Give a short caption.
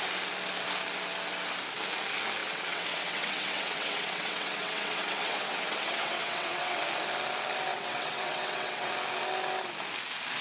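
Several demolition-derby car engines running hard at once over a steady din, revving up again and again, their pitch climbing a few times.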